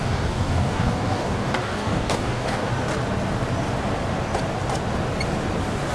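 Steady hum of street and market background noise with traffic, broken by a few scattered light clicks and knocks.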